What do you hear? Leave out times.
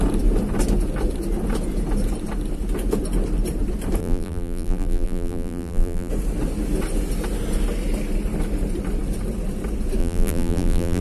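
A moving vehicle's engine running with a steady low road rumble.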